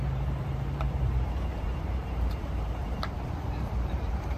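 Nissan 370Z's V6 running at low revs as the car creeps slowly past. A steady low hum in its note drops away about one and a half seconds in, leaving a low rumble.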